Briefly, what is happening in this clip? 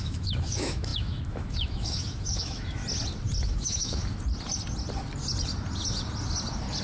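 Small birds chirping in a steady stream of short, high chirps, over a low rumble with a few sharp clicks.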